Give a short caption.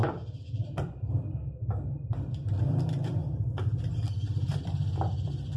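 Wooden rolling pin rolling dough on a stone countertop.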